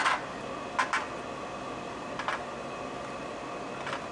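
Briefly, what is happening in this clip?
A string of short, sharp clicks and knocks at irregular intervals as crisp chocolate tart shells are handled and set against a plastic container and each other, over a steady room hum.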